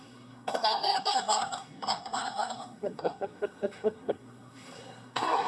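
Baby laughing in several bouts: two longer, wavering laughs, then a quick run of about eight short chuckles, and one more short laugh near the end.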